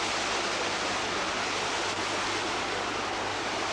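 Rocky stream rushing over boulders in small cascades, a steady even rush of water.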